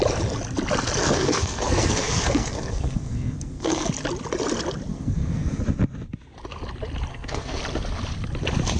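Wind buffeting the camera microphone over sloshing, splashing water, as a hooked fish thrashes at the surface beside the kayak. The sound drops out briefly about two-thirds of the way through.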